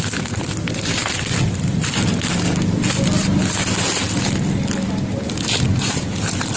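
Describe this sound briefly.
Plastic shrink-wrap on packs of toilet rolls crinkling irregularly as they are handled and set on a shelf, over a steady low hum.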